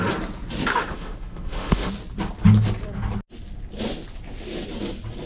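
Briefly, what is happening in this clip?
Loose gravel crunching and shifting as someone moves across a gravel crawl-space floor.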